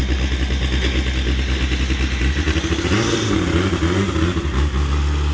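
Drag race car engines running at the strip with a deep steady rumble; about halfway through, an engine's pitch rises and falls as it is revved.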